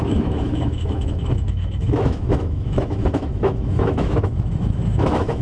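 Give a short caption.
Schweizer 2-33A glider's main wheel rolling and rumbling over cracked asphalt on an aerotow takeoff roll, with irregular knocks as it crosses the cracks.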